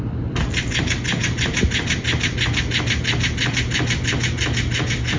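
Electric flopping fish cat toy starting up about half a second in, its motor flapping the plush tail against the hardwood floor in a rapid, even rhythm of about seven strokes a second.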